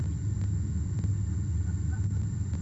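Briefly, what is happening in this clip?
Steady low rumble with a thin, steady high-pitched whine over it, with no change throughout.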